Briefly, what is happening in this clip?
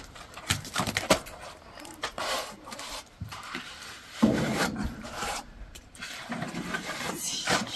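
Wet cement mortar being scooped from a plastic basin and smeared onto a cinder-block wall: faint, irregular rasping scrapes, a few louder than the rest.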